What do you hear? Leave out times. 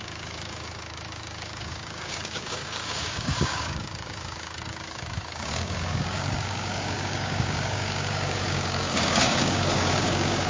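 Mahindra 415 diesel tractor engine running steadily.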